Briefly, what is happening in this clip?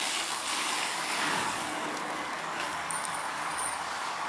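Mountain bikes riding a dirt-jump track: tyres rolling on packed dirt over a steady hiss, with distant voices.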